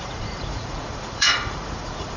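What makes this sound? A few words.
clicks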